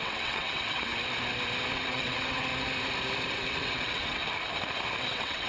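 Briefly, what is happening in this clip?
Engine of a 500cc winged micro sprint car at racing speed, heard on board.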